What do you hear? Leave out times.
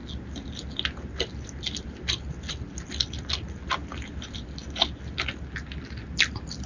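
Close-miked human chewing of chicken curry and rice: a steady run of small wet mouth clicks and smacks.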